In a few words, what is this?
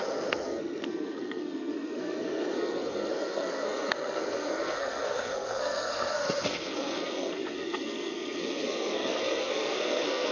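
vulture chick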